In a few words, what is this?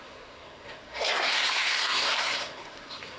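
water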